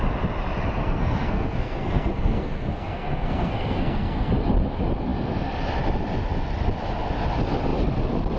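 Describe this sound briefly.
Airbus A330-200's twin Pratt & Whitney PW4170 turbofan engines running steadily at taxi power as the airliner taxis away, with wind buffeting the microphone.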